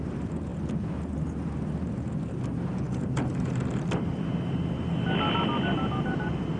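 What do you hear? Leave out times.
Steady street traffic noise.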